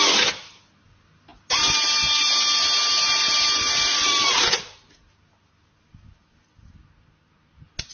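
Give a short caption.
Metal tools clinking and knocking on leaf-spring hardware.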